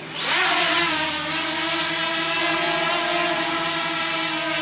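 K911 quadcopter drone's four propeller motors spinning up with a quick rising whine about half a second in as it lifts off the floor, then settling into a steady, even buzzing hum as it hovers.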